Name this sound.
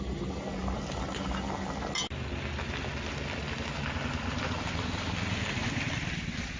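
motorbike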